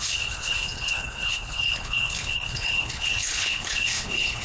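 Crickets chirping steadily, about four chirps a second, with a few short sharp clicks and scrapes of handling in among them.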